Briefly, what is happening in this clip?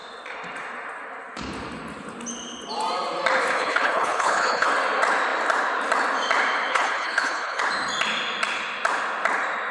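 Table tennis rallies: the ball clicking off the paddles and the table in quick, irregular exchanges, each hit with a short high ping. Several stretches of louder, noisy sound with voices come and go between them.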